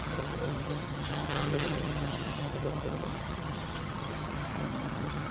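Pigeons flapping their wings on a window ledge, with a quick flurry of wingbeats about a second in, over a steady low hum.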